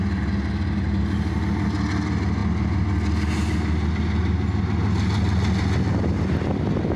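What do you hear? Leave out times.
A double-stack container train rolling past: a steady diesel locomotive engine drone over continuous wheel-and-rail noise.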